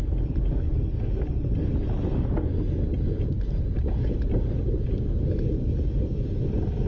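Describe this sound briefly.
Cyclocross bike ridden fast over grass: steady wind noise on a handlebar-mounted camera mixed with the low rumble of the tyres.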